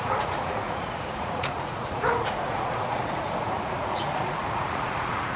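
Pump-up sprayer spraying cleaner through a nozzle on an extension pole: a steady hiss.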